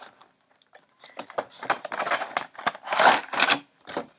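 Cardboard box being opened and clear plastic packaging crinkling and scraping as the glasses are pulled out: a run of crackles and rustles, densest and loudest about three seconds in.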